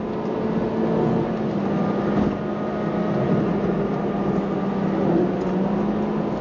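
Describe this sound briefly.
Toyota car's engine and road noise heard from inside the cabin while driving, the engine note rising and dipping again and again as the throttle changes, over a steady hiss, with a scattering of short clicks.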